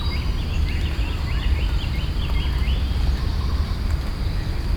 Bird sounds, Sound of insects, Morning road in the mountains